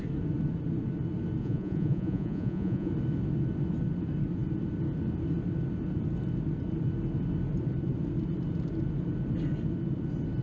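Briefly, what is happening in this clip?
Steady cabin noise inside a Boeing 737-800 in flight: the low, even roar of its CFM56-7B engines and the airflow past the fuselage, with a faint steady high whine above it.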